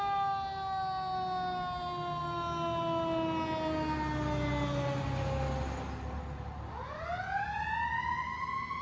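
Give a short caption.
Fire engine sirens on emergency response.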